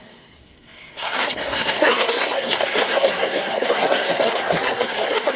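Muddy water splashing and sloshing in a bucket as a plastic toy truck is swished and scrubbed in it by hand, starting about a second in after a quiet start.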